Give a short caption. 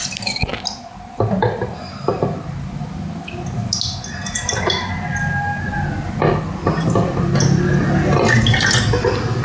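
Small aquarium filter pump running with a low hum while water splashes and drips from its outlet, with many scattered clicks.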